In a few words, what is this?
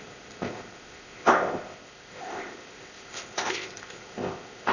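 footsteps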